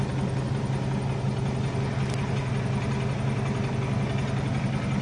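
Tatra T148's air-cooled V8 diesel idling steadily in neutral, freshly started, heard from inside the cab.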